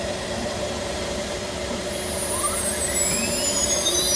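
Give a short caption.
CNC router spindle winding down.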